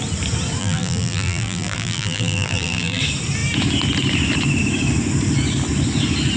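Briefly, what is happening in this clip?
Outdoor ambience: a steady high insect drone.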